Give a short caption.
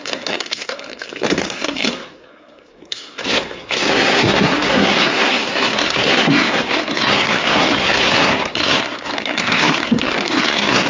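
Bubble wrap and plastic bags crinkling and rustling as hands dig wrapped parts out of a cardboard box.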